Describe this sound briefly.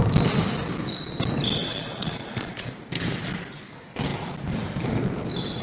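Futsal ball being kicked and bouncing on an indoor hall floor: a run of irregular thuds during play.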